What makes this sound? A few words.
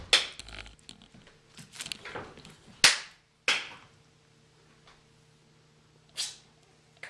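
dog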